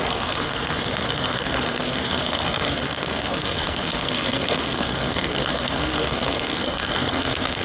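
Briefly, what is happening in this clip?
Wire-fed MIG/MAG welding arc from an automatic pipe-welding carriage running on a track around the pipe: a steady crackling sizzle with a faint steady hum underneath.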